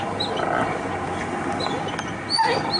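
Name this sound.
dog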